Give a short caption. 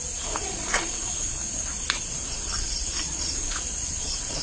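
Close-up eating sounds: scattered sharp wet clicks and smacks of chewing and of hand-mixing rice and fish curry.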